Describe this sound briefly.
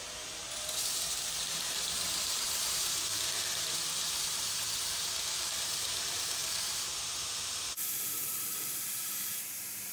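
AmeriBlade belt grinder running with a steel chisel pressed against its abrasive belt, throwing sparks: a steady grinding hiss.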